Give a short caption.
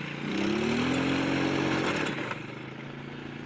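Keeway 150 cc quad bike's engine revving up and falling back several times as it is ridden.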